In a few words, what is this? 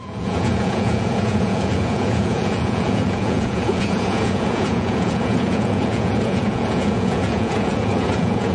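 steam whistle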